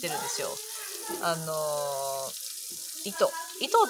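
A woman speaking, with one drawn-out, level-pitched hesitation sound held for about a second in the middle, over a faint steady hiss.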